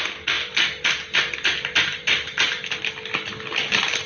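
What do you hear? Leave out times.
Stone nora (grinding-stone pestle) pounding boneless chicken flat through a plastic bag on a counter.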